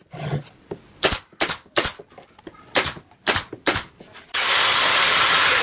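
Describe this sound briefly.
Woodworking tool sounds in sequence.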